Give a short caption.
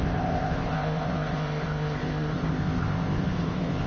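BMW E36 race car engine heard from the cockpit at full load, pulling hard with its pitch climbing steadily through each gear.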